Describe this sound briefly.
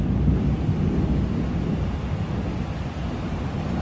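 Heavy rain pouring down in a thunderstorm.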